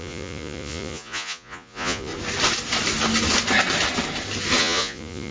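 Rustling and handling noise close to the microphone, with many small clicks, starting about one and a half seconds in and stopping about a second before the end, after a brief drop to near silence.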